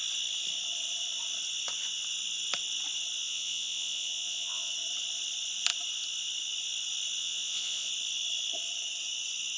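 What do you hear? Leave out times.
Night insect chorus of crickets and other insects trilling steadily in several high-pitched layers.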